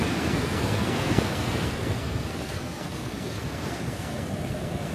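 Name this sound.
ocean waves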